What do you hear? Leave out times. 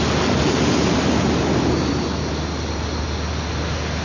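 Sea waves breaking and washing up a beach.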